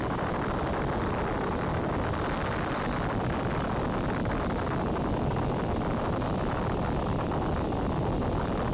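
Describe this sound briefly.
Loud, steady drone of a Cessna 172's piston engine and propeller in flight, heard inside the cabin.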